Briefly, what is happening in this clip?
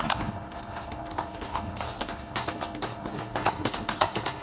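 Hooves of an Icelandic stallion clip-clopping on a paved yard as it is led in hand.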